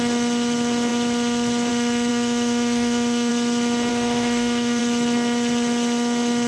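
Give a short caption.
A steady, unchanging hum: one pitched tone with evenly spaced overtones, holding the same pitch and level throughout.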